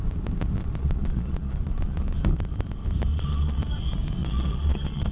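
Car cabin road and engine noise picked up by a dashboard camera while driving: a steady low rumble with many irregular rattling clicks.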